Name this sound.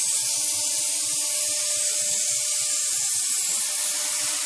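CNC router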